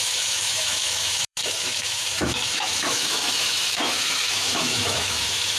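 Sem aloo sabzi sizzling in a metal pot while a metal ladle stirs it, knocking and scraping against the pot several times in the second half.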